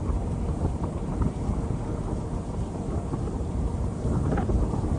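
Rainstorm ambience: a deep, steady rumble with rain noise over it.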